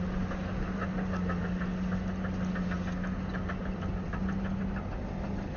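Heavy diesel engine of earth-moving equipment idling steadily, a low even hum with a fast, light ticking running over it.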